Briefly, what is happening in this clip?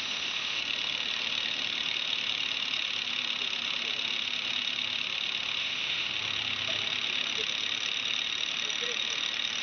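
A truck engine idling, under a steady high hiss, with a few short clicks and people talking in the background.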